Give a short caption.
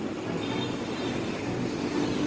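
Low rumble of street traffic and an LRT-2 light-rail train on the elevated track, with a steady hum.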